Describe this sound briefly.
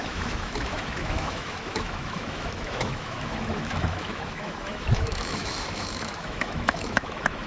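Wind buffeting the microphone over the splash and slosh of open-water chop.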